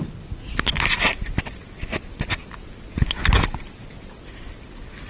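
Irregular knocks and rattles of gear against a small jon boat, with the loudest cluster of thumps about three seconds in.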